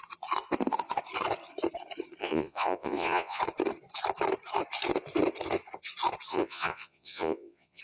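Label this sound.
ice chewing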